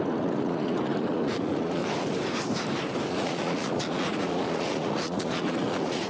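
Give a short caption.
Steady wind noise on the microphone mixed with the wash of breaking surf, an even rushing without any distinct events.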